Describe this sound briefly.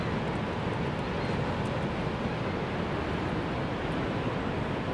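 Niagara's Horseshoe Falls: a huge volume of water plunging into the basin below, heard as a loud, steady rush with no breaks.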